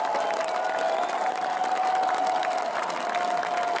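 Large concert crowd cheering and clapping, with sharp claps from hands close by and a steady held note running underneath.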